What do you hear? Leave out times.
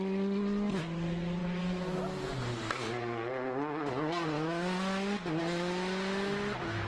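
Several rally cars one after another, each engine revving hard and changing up through the gears as it drives past, with tyre squeal at times. The engine sound cuts abruptly from one car to the next several times.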